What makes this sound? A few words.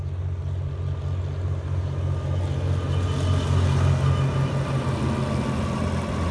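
train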